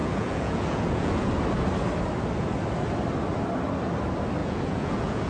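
Storm wind and rough sea: a steady rushing noise of wind and waves.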